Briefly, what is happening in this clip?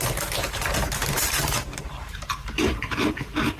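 A person chewing and crunching potato crisps, faint, in a run of short crisp crackles.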